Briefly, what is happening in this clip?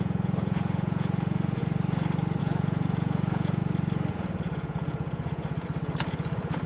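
Small motorcycle engine running at low, steady speed close by, its firing pulses even throughout.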